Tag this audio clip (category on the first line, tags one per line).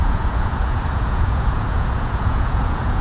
Soundscapes > Nature
natural-soundscape
soundscape
meadow
phenological-recording
nature
field-recording
raspberry-pi
alice-holt-forest